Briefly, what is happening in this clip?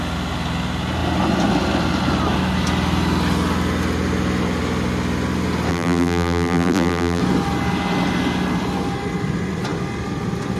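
John Deere 5210's three-cylinder diesel engine running hard under load as the tractor strains to pull a stuck, loaded trolley out of soft dirt. The engine note swells and eases several times.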